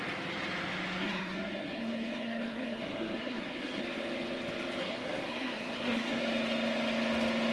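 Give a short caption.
Model railway locomotive running on the layout, with a steady diesel-engine drone from its DCC sound decoder.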